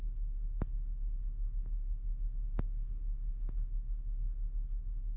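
Steady low rumble of the ferry Sunflower Sapporo under way, its engines and hull heard inside a passenger cabin, with four faint clicks spread through it.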